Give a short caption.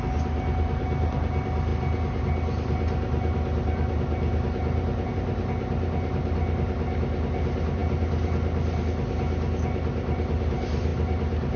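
Mitsubishi Fuso Aerostar city bus's diesel engine idling, heard from inside the passenger cabin as a steady low hum.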